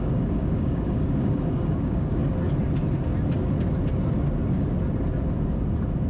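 Jet airliner cabin noise heard from a seat over the wing: a steady, loud low rumble of the engines and the wheels as the plane rolls along the runway, with a faint steady hum above it.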